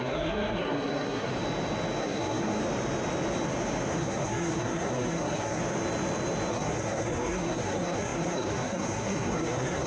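F-16 fighter jet in flight heard from inside the cockpit: a steady rush of engine and airflow noise with a faint, high, steady whine over it.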